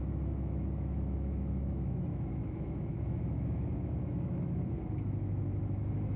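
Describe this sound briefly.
Diesel engine of a 1999 New Flyer D40LF transit bus running steadily and loudly, its note shifting up and down in pitch several times.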